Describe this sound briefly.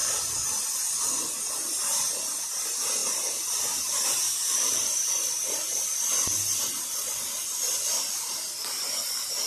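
Waterfall plunging into a rock pool.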